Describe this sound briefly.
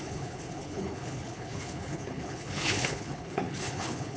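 A pan of biko mixture simmering and bubbling on the stove over a steady hum, with a few faint clicks and taps scattered through.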